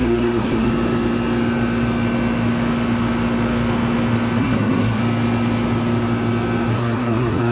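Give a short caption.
A steady mechanical hum with several held tones, running unchanged at an even level.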